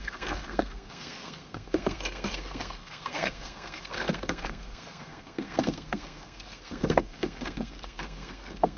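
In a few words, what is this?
stones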